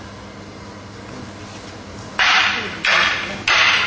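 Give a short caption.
Wooden aikido practice weapons striking each other in a paired drill.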